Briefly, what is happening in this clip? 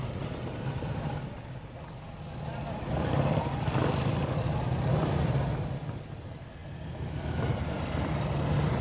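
Classic BSA motorcycles ridden past one after another, each engine note swelling up and falling away.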